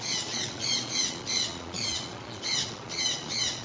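A bird calling nearby: a run of short, repeated calls about three a second, in two bursts with a brief pause near the middle.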